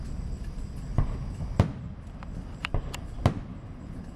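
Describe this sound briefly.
Fireworks going off.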